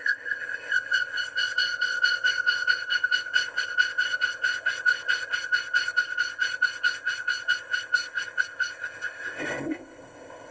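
A milling-machine boring head's cutter squealing as it bores a tube hole in a duplex stainless steel firebox tube plate. The high, steady screech pulses several times a second as the tool cuts through the very hard nitride skin left by laser cutting. It stops sharply about nine and a half seconds in, then a short second squeal comes near the end.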